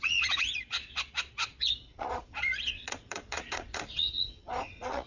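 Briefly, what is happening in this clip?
Young Javan myna singing a long, varied run of chattering notes, squawks and whistles, mixed with quick clicking notes.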